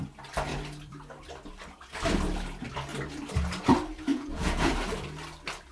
Satlia, Crete - opening in the rock filled with sea water
a hole in the rocks at the sea. waves pumping water into the opening form underneath the rocks. thumpy splashes, pipe like, juicy, metallic reverb.